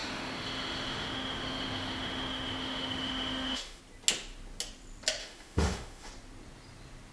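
Outdoor street ambience with a steady low hum and a high steady tone, cut off suddenly. Then a quiet room with a handful of sharp clicks and knocks, the loudest a heavier thump about two seconds later.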